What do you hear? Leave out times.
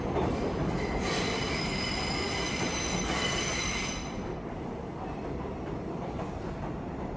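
Vintage R33/R36 Redbird and Bluebird subway train running through the station without stopping.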